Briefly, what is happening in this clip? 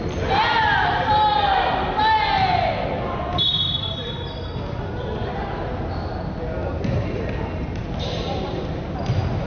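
A basketball game on a hardwood court: the ball bounces as it is dribbled and passed, amid short knocks and players' shouts.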